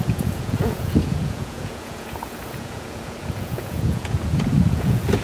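Wind buffeting the camera microphone: an uneven low rumble that eases off in the middle and rises again near the end, with a couple of faint handling clicks.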